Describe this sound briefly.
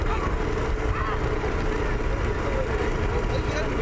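A motor vehicle running steadily under heavy road and wind noise.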